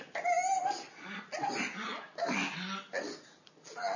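Pug making excited vocal noises in four short bursts, each about a second apart, some breathy and some with a wavering whine.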